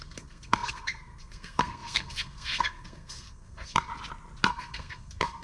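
Pickleball paddles striking a plastic pickleball back and forth in a rally: sharp hollow pops about once a second, six in all, with fainter clicks between them.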